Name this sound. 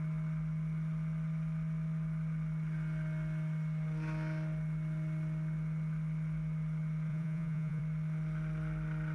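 model airplane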